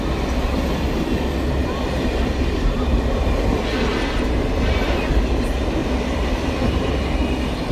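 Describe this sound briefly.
Union Pacific diesel locomotive's multi-note air horn sounding loud.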